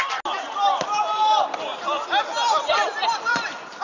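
Several men shouting and cheering over one another on a football pitch just after a goal goes in, with a few sharp knocks or claps among the voices.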